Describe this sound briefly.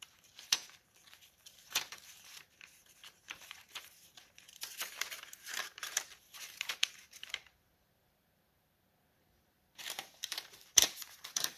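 Paper rustling and crinkling as notebook pages, sticky-note flaps and folded paper foldables are lifted and turned by hand, in irregular bursts with short silent pauses and a few sharp taps.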